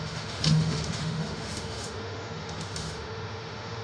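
Rinse water being poured off a steel bowl of washed rice into a steel sink, trickling and splashing down the drain, briefly louder a little under a second in.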